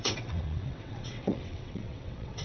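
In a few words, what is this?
knocks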